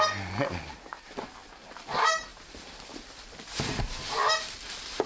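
Farm animals calling three times in short, harsh calls about half a second each, with hay rustling in between.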